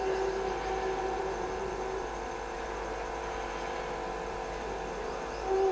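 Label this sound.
electric locomotive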